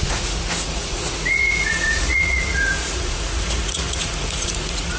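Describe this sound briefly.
Short, high whistled notes, some held briefly and some stepping down in pitch.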